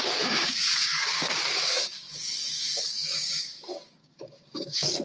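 Cardboard scraping and rubbing as a white inner box slides out of its printed cardboard sleeve. There is a loud dry rasp for about two seconds, then a quieter one, then a few light taps near the end.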